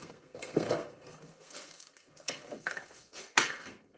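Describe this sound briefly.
Pokémon card packaging, plastic wrapping and cardboard, crinkling and rustling in irregular bursts as it is handled and opened, with sharp handling clicks and knocks close by.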